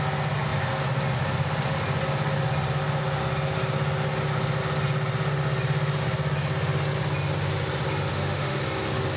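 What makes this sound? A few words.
diesel locomotive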